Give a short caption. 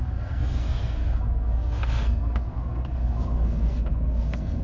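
Pickup truck running while it tows a stock trailer.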